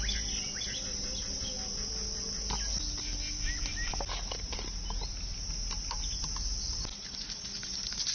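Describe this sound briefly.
Outdoor ambience of a steady, high insect drone with scattered bird chirps, a low rumble underneath and occasional sharp clicks.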